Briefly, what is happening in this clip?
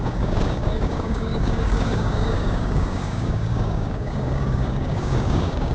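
Triumph Tiger 660's inline three-cylinder engine running as the motorcycle is ridden along the road, with steady wind noise on the microphone.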